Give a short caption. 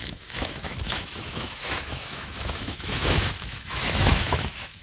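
Plastic bubble wrap crinkling and rustling in irregular bursts as it is handled and pulled off a boxed item by hand.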